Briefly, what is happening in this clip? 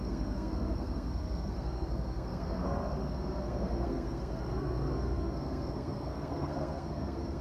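Boeing AH-64 Apache helicopter flying over, its four-blade rotor and twin turboshaft engines making a steady low rumble that swells a little now and then. A faint steady high tone runs above it.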